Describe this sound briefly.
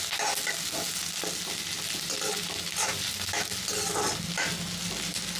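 Onion and capsicum stir-frying in hot oil in a metal kadai, with a steady sizzle. A steel spatula scrapes and clacks against the pan in irregular strokes.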